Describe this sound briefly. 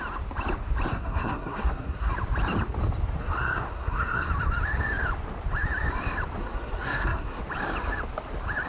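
RC rock crawler's electric motor and gear train whining in short throttle bursts.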